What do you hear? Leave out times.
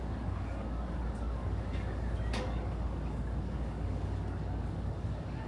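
City street ambience.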